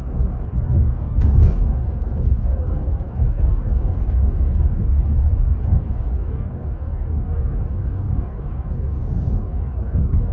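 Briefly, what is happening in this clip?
Steady low rumble of a car's tyre and road noise heard from inside the cabin while driving at highway speed.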